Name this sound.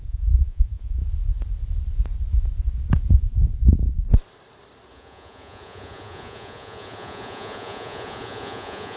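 washing machine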